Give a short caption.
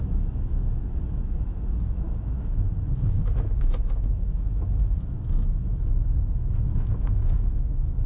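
Urban street sound.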